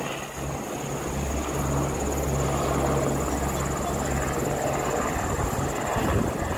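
Steady running noise of a vehicle: a low hum and rumble with a thin, steady high whine above it.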